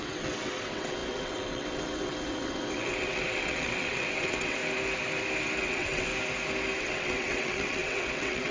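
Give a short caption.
CNC metal-cutting machines running.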